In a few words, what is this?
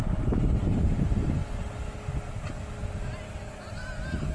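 wind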